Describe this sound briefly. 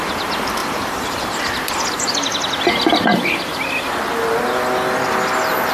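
Outdoor background sounds: birds chirping, a run of animal calls in the latter part, and scattered clicks and knocks.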